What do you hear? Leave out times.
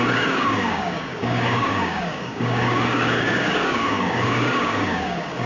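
Arno Planetária Deluxe stand mixer starting with a click and running, its whisk beating coffee into honey-cake batter.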